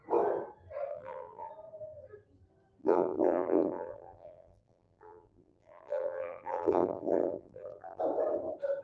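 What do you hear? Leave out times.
Dogs barking and howling in several bouts, with short pauses between.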